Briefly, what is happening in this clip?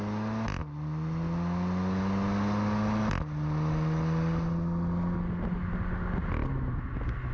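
Audi TT 8S 2.0 TFSI turbocharged four-cylinder on its stock exhaust, accelerating hard from low revs with the pitch rising steeply.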